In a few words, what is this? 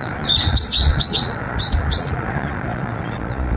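songbird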